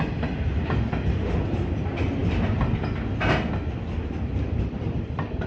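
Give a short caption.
Container freight train's wagons rolling past close by.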